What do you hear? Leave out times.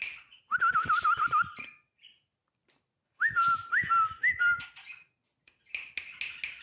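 White-eared bulbul singing.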